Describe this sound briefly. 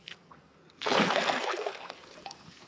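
Water sloshing and splashing in four long bouts with quieter gaps between them, in the brown floodwater of a swollen river.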